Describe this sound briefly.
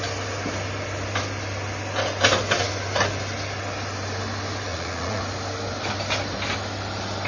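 Hitachi hydraulic excavator's diesel engine running with a steady low drone.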